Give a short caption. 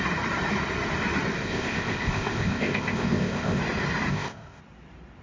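Coal train of hopper wagons rolling past at close range.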